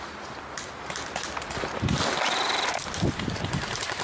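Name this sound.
airsoft gun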